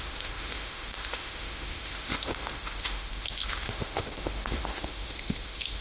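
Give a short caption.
A piece of candy being bitten and chewed close to the microphone: sharp crunches and mouth clicks at irregular intervals.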